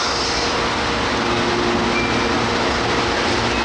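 Steady background noise, an even hiss with a faint hum, with no sanding strokes.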